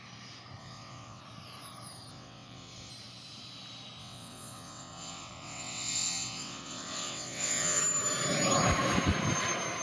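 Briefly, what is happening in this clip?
Radio-controlled model jet's turbine engine whining as the jet comes in low with its wheels down to land.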